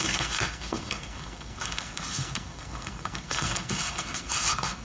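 Sturdy paper treat box being folded and its glued side flap pressed shut by hand: faint rustling and light clicks of the paper, in two spells, near the start and again from about three and a half seconds in.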